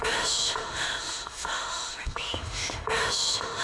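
Whispering, with two long breathy bursts about three seconds apart, among scattered sharp clicks.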